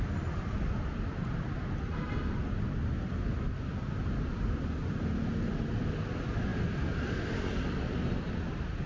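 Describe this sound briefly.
Steady din of heavy road traffic: engines and tyres of many vehicles passing continuously on a busy multi-lane avenue.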